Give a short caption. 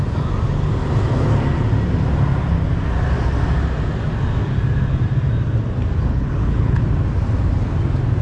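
Steady road traffic noise of a busy city street, a constant rumble of passing vehicles.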